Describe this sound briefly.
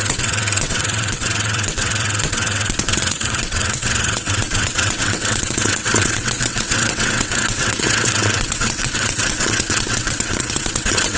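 Home-built 12 cm³ single-cylinder two-stroke model engine (Motor 71, Version A) running steadily: a rapid, even train of firing clicks over a low hum.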